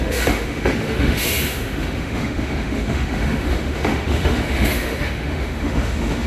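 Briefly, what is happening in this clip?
Freight train of covered hopper cars rolling steadily past below, a continuous rumble with the clickety-clack of wheels on the rails.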